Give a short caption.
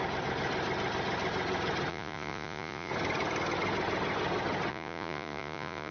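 Tractor engine running steadily at a low, even pace, accompanying the toy tractor as it pulls its trolley.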